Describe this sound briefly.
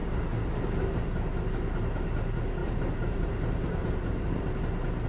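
Keihan Katano Line electric commuter train running along the line, heard from inside the front of the train: a steady hum of the traction motors and wheels on the rails.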